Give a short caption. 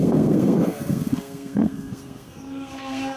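Gusty wind buffeting the microphone, over the thin whine of the RC plane's electric motor, which rises and falls in pitch as the throttle changes.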